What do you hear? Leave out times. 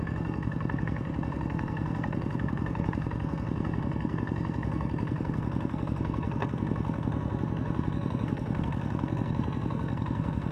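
Kubota RT120 single-cylinder diesel engine on a two-wheel walking tractor, running steadily as it works through a flooded, muddy rice paddy.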